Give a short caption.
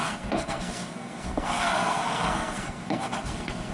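Red pencil drawing on a paper map.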